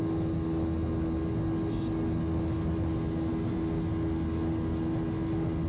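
Boeing 737-800 cabin noise in flight shortly after takeoff: the steady, loud drone of its CFM56 turbofan engines and rushing air, with a constant hum tone running through it.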